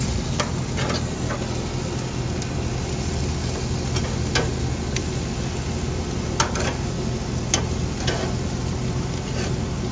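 Bone-in pork chops sizzling on a gas grill as metal tongs turn them, with scattered clicks and scrapes of the tongs against the grates, the loudest about two-thirds of the way through.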